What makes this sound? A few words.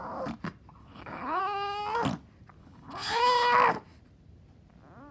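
baby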